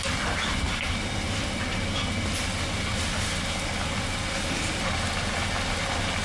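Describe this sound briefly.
A pot of kimchi soup at a rolling boil, bubbling over a steady low hum.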